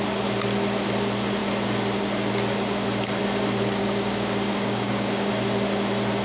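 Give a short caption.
A steady low machine hum with an even hiss and no animal calls.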